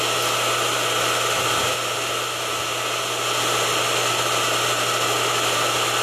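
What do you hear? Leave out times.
A 120-volt water pump's electric motor running steadily with a low hum and an even whirring rush, powered through its newly replaced pressure switch.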